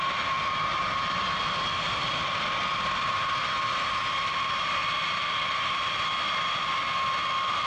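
B-52H Stratofortress taxiing on its eight Pratt & Whitney TF33 turbofan engines: a loud, steady jet whine with a strong high tone.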